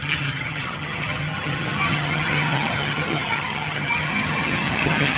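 A car's engine running on the street with indistinct voices around it, and a sharp knock a little after five seconds in.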